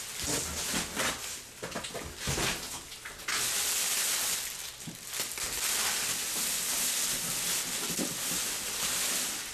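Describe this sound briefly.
Scattered clicks, taps and knocks with rustling.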